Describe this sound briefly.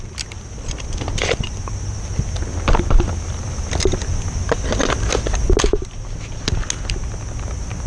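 Airsoft gun shots from a Tippmann M4 HPA rifle, fired one at a time.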